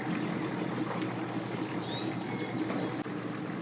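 Pickup truck engine idling steadily, with a short bird chirp about two seconds in.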